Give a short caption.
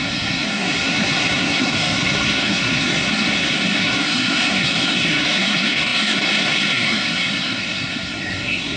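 Distant diesel railcar engine droning, swelling and fading in waves as the train approaches.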